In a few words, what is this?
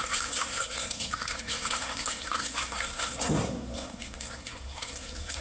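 whisk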